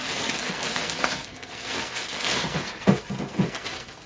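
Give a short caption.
Plastic wrapping crinkling and rustling as the clear plastic cleaning bucket of a resin wash-and-cure station is handled.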